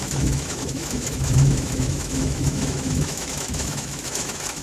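A long, low rumble of thunder, heard from inside a car, swelling to its loudest about one and a half seconds in and dying away after about three seconds.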